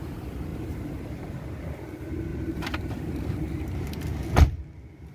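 Chevrolet Avalanche's V8 engine idling, with outdoor noise, then a single loud thump about four and a half seconds in as the driver's door is shut.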